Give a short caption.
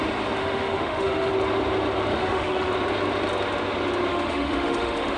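1997 Ford Ranger driving, heard inside the cab with the rear window open: steady road and drivetrain noise with a whirring whine from the rebuilt rear differential that comes and goes. The owner says such a whine can come from the ring and pinion gears not meshing perfectly.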